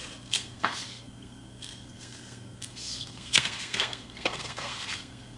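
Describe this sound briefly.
Hand-held craft knife cutting through foam board.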